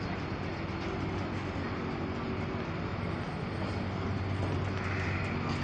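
Pakistan Railways economy-class passenger coaches rolling slowly past, a steady rumble of wheels on the rails that grows a little louder near the end.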